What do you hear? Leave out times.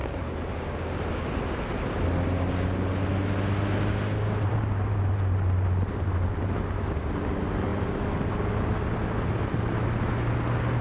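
Single-seater race car's engine heard from onboard, under load at speed.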